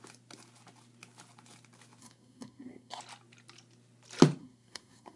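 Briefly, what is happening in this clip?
Sticky, foamy slime being kneaded and pulled by hand: a run of soft crackling, popping clicks.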